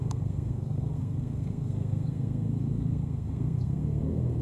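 Steady low drone of an engine running, with one sharp click about a third of a second in.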